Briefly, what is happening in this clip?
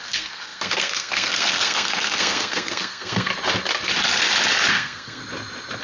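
Kitchen handling noises.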